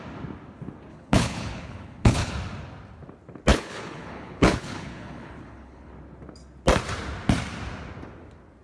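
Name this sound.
fireworks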